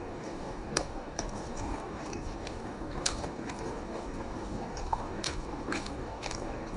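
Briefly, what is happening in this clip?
Close-miked chewing and biting of crispy fried tofu and fried sausage, with many small sharp crunches and mouth clicks throughout.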